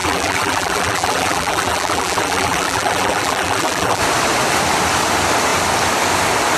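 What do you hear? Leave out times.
Rows of fountain jets splashing back into a pool: a steady, even rush of falling water.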